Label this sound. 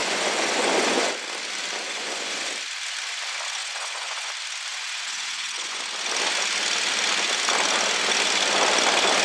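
boat motor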